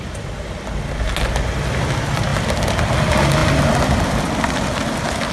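A car moving slowly across a gravel car park: low engine rumble with tyres crunching on gravel, growing louder toward the middle and easing near the end, with one sharp click about a second in.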